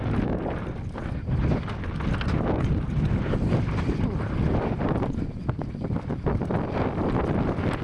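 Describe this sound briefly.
Mountain bike running fast down a rough dirt trail: tyres rolling and the bike rattling over roots and stones, with wind buffeting the microphone.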